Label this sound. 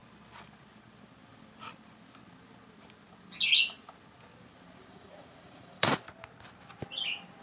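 bird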